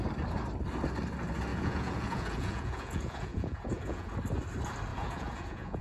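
Chevrolet dump truck's engine running as the truck drives slowly over gravel, with a steady rumble and the crunch of tyres on loose stones. The sound eases off shortly before the end.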